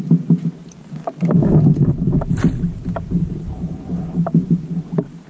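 Kayak moving on the water: water sloshing against the hull with a string of light knocks, and a low rumble setting in about one and a half seconds in.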